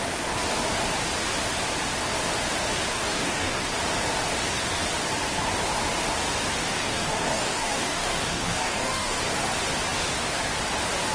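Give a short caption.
A steady, even hiss with no separate clinks or knocks.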